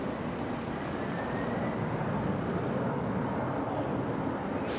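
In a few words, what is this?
jet engine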